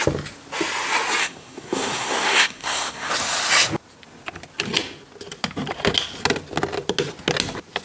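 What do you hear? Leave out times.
Sponge wet with plastic restorer scrubbing over the plastic housing of a Metabo WB 18 LTX cordless angle grinder in several noisy strokes.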